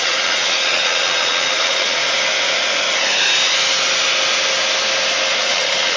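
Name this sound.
hair dryer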